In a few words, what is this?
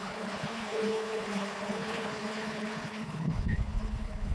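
drone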